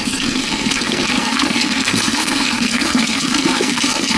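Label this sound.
water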